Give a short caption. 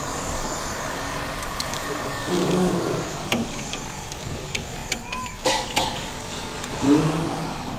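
Sharp metal clicks and clinks of a wrench on the hydraulic hose fittings of a mini excavator's control valve as a hose is being undone.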